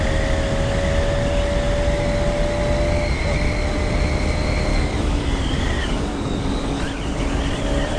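Bajaj Pulsar RS 200's single-cylinder engine running at high revs under way, a steady drone over heavy wind rush. Its pitch drifts slowly, and about seven seconds in it briefly drops and dips in level before picking up again.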